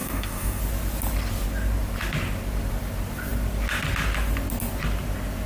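Computer keyboard keys and mouse buttons clicking, a few scattered clicks with a quick cluster about four seconds in, over a low steady hum.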